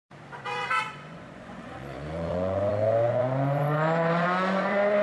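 A car horn toots briefly about half a second in. Then a BMW M6 with an Eisenmann race exhaust accelerates, its engine note rising steadily in pitch and growing loud, easing off slightly near the end.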